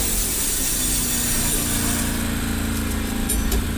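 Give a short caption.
Wood-Mizer LT15 band sawmill running, its band blade sawing lengthwise through a log.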